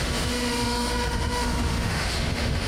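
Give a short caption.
A 90-class T-Rex radio-controlled helicopter in flight, its rotor and engine giving a steady whine. The pitch rises and falls again and again as it manoeuvres and passes overhead.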